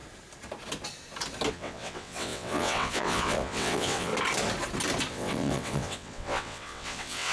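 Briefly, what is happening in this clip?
Plastic dashboard moulding of a 1980 Opel Kadett D being worked loose and pulled out of the car: bursts of clattering, scraping and creaking plastic, with quieter pauses between the pulls.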